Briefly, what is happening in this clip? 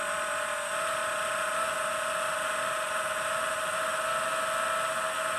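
FPV quadcopter's brushless motors and propellers whining in flight.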